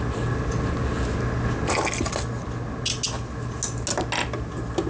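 Short metallic clicks and clinks, several between about one and a half and four and a half seconds in, as the metal needle plate of a Toyota home sewing machine is unclipped and lifted off, over a steady low hum.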